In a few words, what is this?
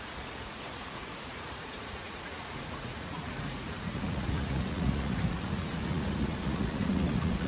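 thunderstorm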